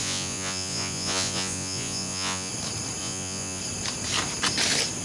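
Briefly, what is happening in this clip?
A steady, high-pitched chorus of night insects such as crickets, with scattered rustles and light knocks from someone moving over dry banana-leaf litter and sitting down.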